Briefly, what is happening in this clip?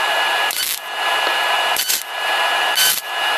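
YesWelder MIG 205DS MIG welder laying short spot welds in thin automotive sheet metal.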